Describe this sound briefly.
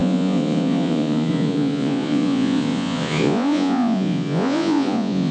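A motorcycle-like engine revving up and down again and again over a low steady drone.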